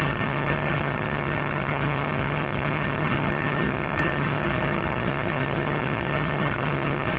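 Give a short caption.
Room fans and air conditioning running, recorded very loud: a steady rushing noise with a constant hum of several held tones.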